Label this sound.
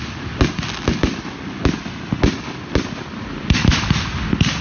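fireworks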